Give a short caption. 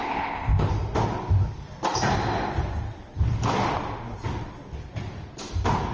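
Squash rally.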